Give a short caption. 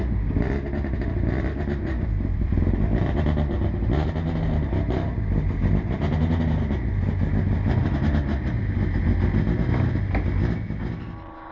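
Rally car engine revved over and over.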